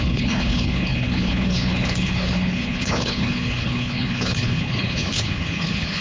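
Young bamboo side shoots snapping off by hand, each breaking with a sharp pop: three loud snaps in the second half, among a few fainter cracks.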